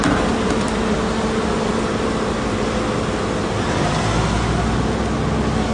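A car door handle is pulled and the door latch clicks open once, about a third of a second in. A steady hum follows.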